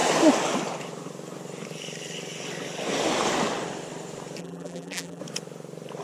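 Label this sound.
waves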